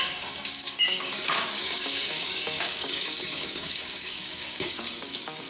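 Chopped garlic, ginger, green chilies and a whole dried red chili sizzling in hot oil in a stainless steel pot, with a few sharp clicks of a metal spoon against the pot. The sizzle swells about a second in.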